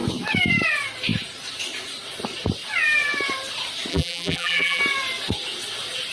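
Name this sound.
cat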